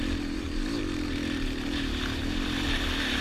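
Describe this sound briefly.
Yamaha Raptor 250 quad's single-cylinder four-stroke engine running hard around a dirt track.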